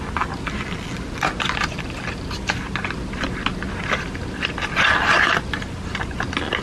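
Small paperboard gift box being opened by hand: scattered clicks and crinkles of the card flaps being pulled, with a sharp snap about one and a half seconds in and a louder rustle around five seconds in.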